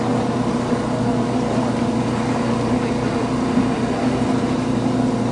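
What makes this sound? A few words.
outboard motor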